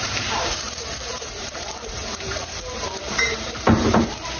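Dough patties frying in hot oil in a stovetop frying pan, sizzling steadily. A brief louder clatter comes about four seconds in.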